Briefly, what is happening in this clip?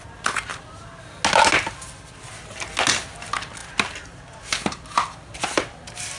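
Hard plastic knocks and clatter of cordless drills being handled and set down on a surface: a dozen or so irregular sharp knocks.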